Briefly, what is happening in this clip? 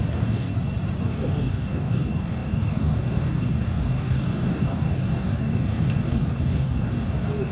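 Steady outdoor background: a constant low rumble like a distant engine, with indistinct voices and a thin, steady high-pitched tone running under it.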